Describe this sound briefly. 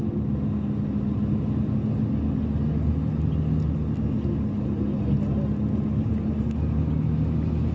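Steady drone of a coach's engine and road noise heard inside the passenger cabin while cruising on the motorway.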